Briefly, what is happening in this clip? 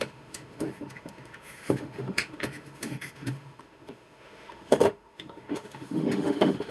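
Small plastic toy-robot parts and wires being handled on a workbench: scattered clicks and light knocks.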